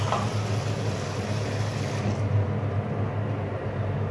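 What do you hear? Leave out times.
Sharp knocks and clinks of a handheld cup being moved about, over a steady low hum.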